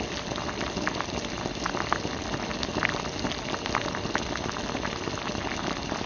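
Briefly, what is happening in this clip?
Spicy broth of a gizzard shad braise boiling in a pot: a steady bubbling simmer with scattered small pops as bubbles burst.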